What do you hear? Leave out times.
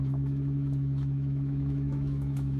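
A Jeep's engine running at low, steady revs as it crawls over a rocky trail.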